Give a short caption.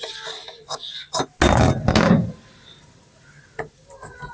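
Rusty metal parts of an antique hand meat grinder being handled as its threaded locking ring is unscrewed and taken off the barrel: scattered scrapes and light metal clinks.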